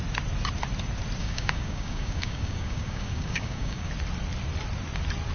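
Spoons clinking lightly against metal bowls, a few scattered clicks over a steady low rumble and a constant high hiss.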